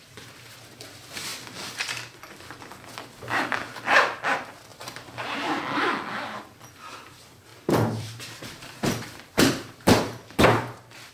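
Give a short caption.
Upholstery fabric rustling and scraping as a cushion cover is worked down over a new foam block.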